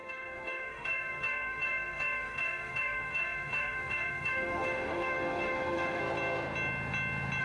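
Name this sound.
freight train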